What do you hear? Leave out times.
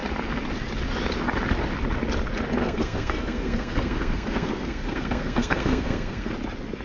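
Kona Process X mountain bike descending rocky singletrack at speed: tyres on dirt and rock with a constant clatter of knocks and rattles from the bike.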